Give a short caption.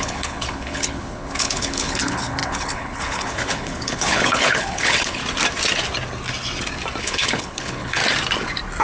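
Split dry firewood sticks clattering and knocking together as they are sorted and gathered up by hand, a scattered run of sharp wooden knocks that comes in bunches.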